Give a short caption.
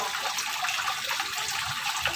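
Water from a terrace wall fountain trickling and splashing steadily as it runs down a grooved stone panel and falls into a small pond.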